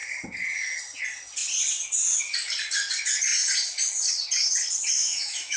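Edible-nest swiftlets twittering, many short high chirps overlapping without a break. There is one brief low thump under half a second in.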